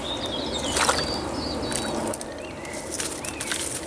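Water splashing and sloshing at the pond surface as a small hooked rudd is played in on a fly rod, with a few sharp splashes, the strongest about a second in.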